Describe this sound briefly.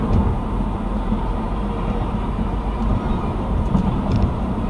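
Steady road and engine noise heard inside a car's cabin while cruising at highway speed.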